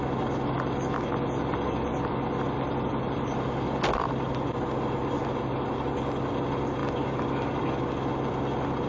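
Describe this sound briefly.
A hawk hitting a semi truck's windshield at highway speed.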